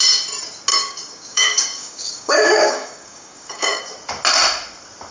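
Utensils clinking against kitchen dishes: a series of seven or eight irregular, sharp clinks, each with a short ring, as ingredients are measured and mixed.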